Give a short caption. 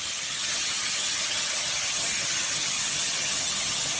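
Rebuilt Bulleid West Country class steam locomotive 34027 Taw Valley moving off slowly, steam hissing loudly and steadily from its open cylinder drain cocks, with faint low exhaust beats under the hiss.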